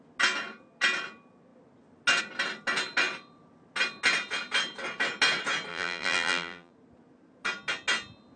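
A hammer striking steel held in a bench vise, each blow ringing. There are two single blows, then a quick run of blows at about three to four a second, and three more near the end.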